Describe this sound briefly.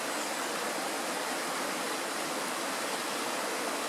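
Mountain stream rushing over rocks in a small white-water rapid: a steady, unbroken rush of water.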